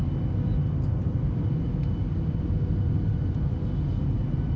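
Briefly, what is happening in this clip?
Steady low roar of an airliner cabin in flight, heard from a window seat: jet engine and airflow noise, with a few steady whining tones riding over it and a few faint clicks.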